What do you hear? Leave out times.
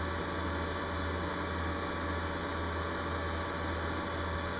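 Steady low electrical hum with a couple of faint higher steady tones over a background hiss; no distinct knocks or clicks stand out.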